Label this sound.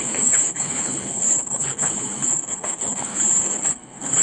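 cricket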